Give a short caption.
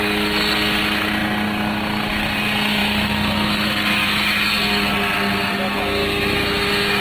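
Homebuilt Nolan coaxial helicopter flying overhead. Its engine and rotors make a steady drone that swells and eases several times as it moves around.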